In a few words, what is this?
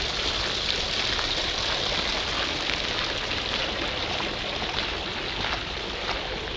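fountain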